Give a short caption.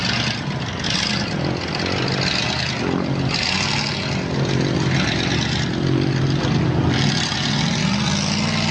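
Old lifted pickup truck's engine revving hard over and over, its pitch rising and falling, as it strains to climb out of a water-filled mud ditch.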